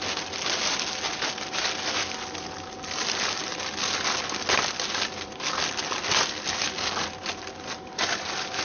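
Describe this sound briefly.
Clear plastic packaging bag crinkling and rustling as a cordless power tool is unwrapped by hand. Two or three sharp clacks stand out.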